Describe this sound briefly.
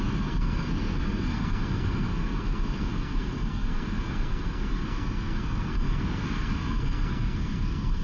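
Ocean surf washing up the beach, with a steady rumble of wind on the microphone.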